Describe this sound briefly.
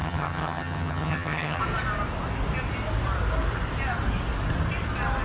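City street ambience: a steady low traffic rumble with people talking.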